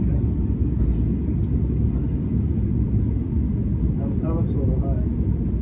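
Steady low rumble of room noise, with faint distant voices about four and a half seconds in.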